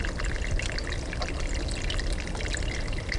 Redwood creek, Oakland hills, Bay Area, Ca
creek in the Redwood park can be barely heard after very dry weather of this year in the Bay Area / La Nina effect, interesting is to compare a sound of a same creek / same spot from February last year after unusually wet weather / El Nino effect